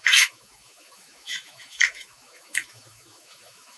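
Four short, sharp rustles and clicks of cut plastic drinking-straw pieces being handled and pressed onto a paper clock. The first, just after the start, is the loudest.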